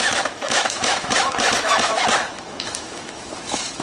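Airsoft gun firing a quick string of about a dozen sharp shots over two seconds, then stopping.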